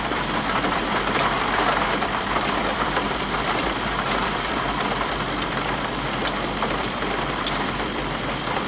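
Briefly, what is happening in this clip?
Steady rain falling on a small camper van, heard from inside, over the constant hum of the van's air conditioner.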